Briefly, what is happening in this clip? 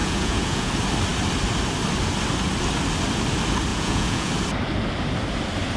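Steady rush of a swollen mountain stream, with water pouring over rocks and over a small check dam.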